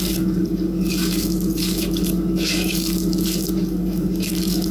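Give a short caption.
Fingers mashing and kneading oily fried hilsa-tail bharta on a steel plate: faint, irregular wet squishes and crackles. A steady low hum runs underneath.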